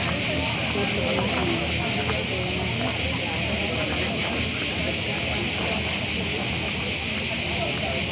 Viale Trento, Venezia VE, Italien - Venice Biennale - entrance area
At the entrance area of the Venice Biennale 2022 - the sound of cicades and the voices of international visitors waitingin line at the tills to receive their tickets.
international soundscapes and art enviroments